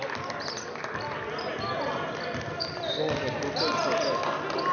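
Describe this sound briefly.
Basketball game sounds echoing in a gym: a ball bouncing on the court and players' footfalls, under steady talking and calling from players and spectators.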